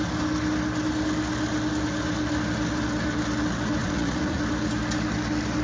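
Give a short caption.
Ford 961 tractor engine running steadily under load while driving a Land Pride rotary mower through tall grass.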